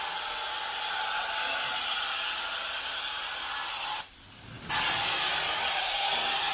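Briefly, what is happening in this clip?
Carpet-cleaning extraction wand working over carpet: a steady hiss of suction and spray with a faint whistling tone.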